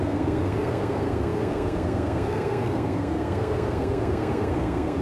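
Experimental drone soundtrack: a loud, steady low rumble under several tones that swoop up and down together about once a second, like a phasing engine hum.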